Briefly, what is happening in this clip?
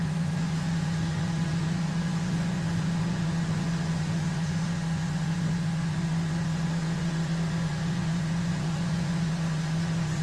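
Handheld air blower running steadily, a constant motor hum with rushing air, as it blows over a water-damaged phone's circuit board to drive out the remaining moisture.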